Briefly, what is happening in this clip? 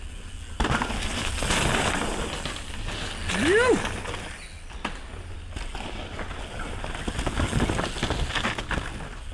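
Mountain bike tyres rolling and skidding over a dirt forest trail as riders pass close by, with crackling and rattling from dirt, roots and twigs and louder surges as each bike goes past.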